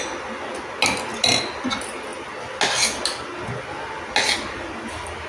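Metal spoon and fork clinking against ceramic plates and a bowl while someone eats: about seven faint, scattered clinks.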